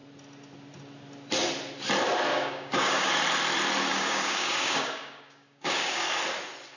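Cordless DeWalt driver running in five bursts, about half a second to two seconds each with short pauses between, as it sinks screws through wooden planks into a workbench frame.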